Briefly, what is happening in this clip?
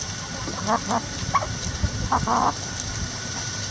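Backyard chickens clucking, a few short calls spread through, over a steady low background hum.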